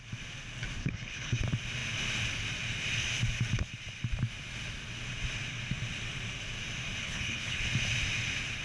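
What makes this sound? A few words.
skis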